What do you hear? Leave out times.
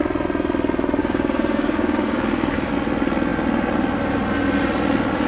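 Airbus Helicopters H125, a single-turboshaft helicopter, with rotor and engine running loud and steady as it lifts off and climbs.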